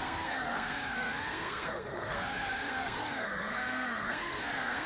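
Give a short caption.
GEPRC CineLog35 cinewhoop's brushless motors and propellers whining, the pitch swinging up and down constantly as the throttle is worked through flips and turns.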